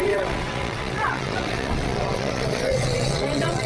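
Busy street ambience: traffic and minivans running nearby, with people talking around.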